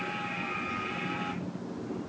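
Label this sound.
camera mount motor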